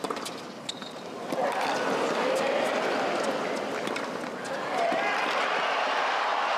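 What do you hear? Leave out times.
Tennis ball bouncing and being struck by rackets in a rally.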